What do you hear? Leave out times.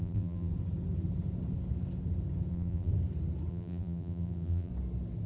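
Cabin noise of a moving SVARZ-6235 trolleybus: a steady low rumble from the tyres and running gear with a constant low hum underneath.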